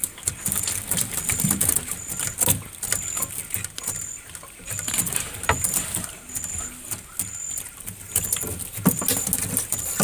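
Freshly caught fish, lais catfish and tilan spiny eels, flapping and wriggling against the netting and boat floor after being emptied from a bubu trap. The sound is irregular soft pattering and taps, with a couple of sharper knocks, the loudest about nine seconds in.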